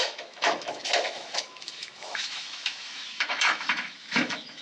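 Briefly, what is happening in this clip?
A ratchet wrench and a 20-volt cordless power tool run in repeated short bursts, loosening and spinning out the 12 mm bolts of a car's rear subframe W bracket; several bursts rise in pitch as the motor spins up.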